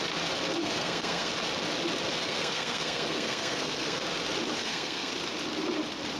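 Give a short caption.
Rain on the windscreen of a moving vehicle, heard from inside: a steady hiss with a few sharper ticks of drops.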